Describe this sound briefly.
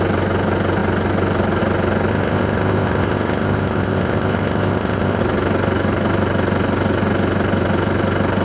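An engine idling steadily with a continuous low hum.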